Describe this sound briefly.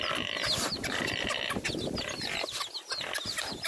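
Chickens clucking.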